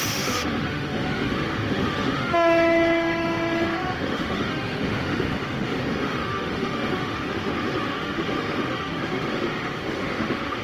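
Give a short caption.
An electric locomotive passes close by, hauling a freight train of tank wagons.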